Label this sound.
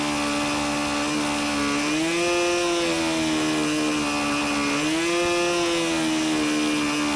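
model aircraft engine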